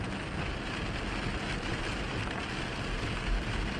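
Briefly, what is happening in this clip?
Rain on a moving car and tyres hissing on the wet road, a steady noise heard from inside the cabin.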